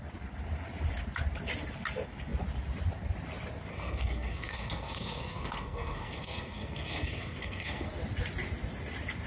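Hands handling a small action camera and its clear plastic waterproof housing: a few sharp plastic clicks and a stretch of rustling in the middle as the camera is fitted into the case.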